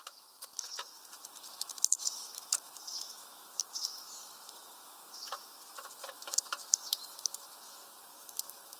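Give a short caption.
Small bird feeding at a window seed feeder: irregular quick clicks and taps of beak and feet on the feeder and seed, coming in flurries with short pauses.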